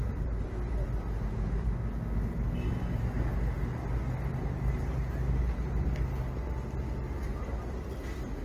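Low, steady rumble of a vehicle engine close by over street traffic noise, easing off near the end.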